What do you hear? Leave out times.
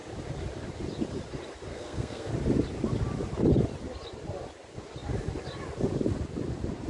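Wind gusting over the microphone.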